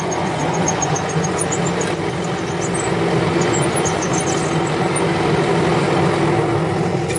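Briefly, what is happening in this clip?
Drill press running steadily while its cutter bores into a cylinder head, with high, wavering squeals from the cut coming and going.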